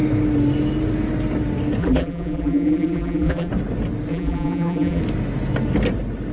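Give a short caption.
Bobcat E35 compact excavator's diesel engine running under load, with a hydraulic whine that swells and eases as the arm and bucket work. Occasional sharp knocks come from the bucket working stony dirt.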